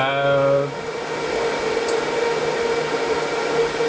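HPE DL560 Gen10 rack server's cooling fans running with a steady drone and a few steady whining tones. A short held vocal "uhh" sounds in the first second.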